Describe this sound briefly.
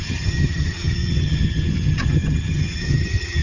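Boat engine running steadily, with wind buffeting the microphone.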